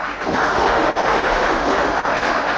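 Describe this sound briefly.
Audience applauding.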